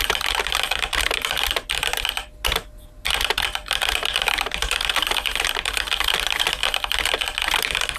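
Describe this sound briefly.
Fast, continuous typing on a HyperX Alloy Origins Core aluminium tenkeyless mechanical keyboard with HyperX Red linear switches: a dense run of key clacks, broken by a few brief pauses.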